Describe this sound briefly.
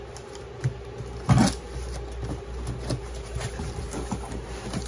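Packing tape ripped off a cardboard shipping box.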